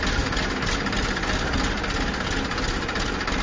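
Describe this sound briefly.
Steady, fast-pulsing engine-like running sound.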